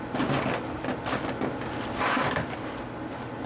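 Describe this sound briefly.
Handling noise.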